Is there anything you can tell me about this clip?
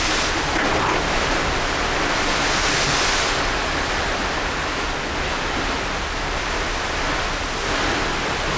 Soundscapes > Other
Helicopter leaving ship and message from captain
The Netherlands Coastguard helicopter leaving the Sky Princess cruise ship after picking up a patient for a medical emergency. About 2 minutes in you can hear the captains announcement over the tannoy.
coast, coastguard, emergency, evacuation, helicopter, medical, north, ocean, sea, ship